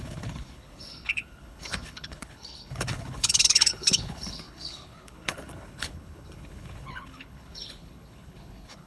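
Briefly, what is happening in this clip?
A flock of budgerigars chirping and chattering in short, high calls scattered throughout.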